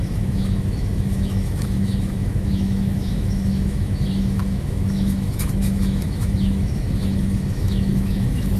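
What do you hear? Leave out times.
Cats eating dry kibble, with many small irregular crunches, over a steady low hum.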